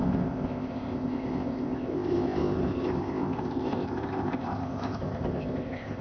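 Engine of a wooden racing powerboat running flat out as the boat passes at speed: a steady drone that grows loudest around the middle and eases toward the end, over the rushing hiss of water and spray.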